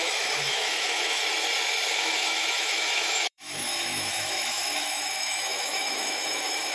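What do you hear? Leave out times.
Brake lathe facing a cast-iron disc brake rotor, the cutting bits skimming the spinning rotor's faces with a steady hissing, whining cut.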